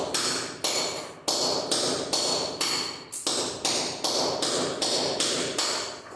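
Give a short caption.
Hand tool striking ceramic floor tiles to break them loose from a concrete subfloor.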